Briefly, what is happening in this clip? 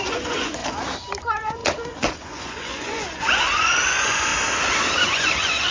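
Electric motors of radio-controlled monster trucks whining.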